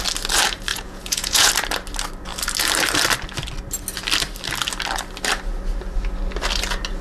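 Foil wrapper of a cream cheese brick crinkling and crackling in irregular bursts as it is torn open and peeled back from the block.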